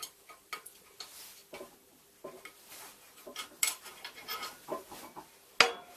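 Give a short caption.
Steel spanners clinking and scraping on bolts and steel plate as a plate is bolted onto the bending arm of a homemade sheet metal folder: irregular metal clinks in short bunches.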